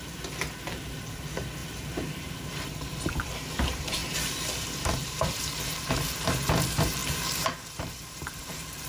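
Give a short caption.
Sliced onions and tom yum paste frying in oil in a stainless steel pan.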